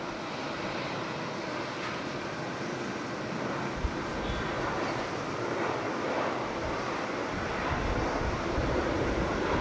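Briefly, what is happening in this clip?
Jet engines of a Boeing 737 at takeoff power.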